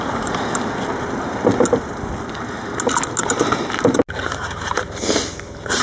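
Wind rushing over the microphone of a handheld camera on a moving bicycle, easing off, with scattered clicks and rattles from the bike and from handling. The sound breaks off suddenly about two-thirds of the way through, and more clicks and knocks follow as the bike is set down.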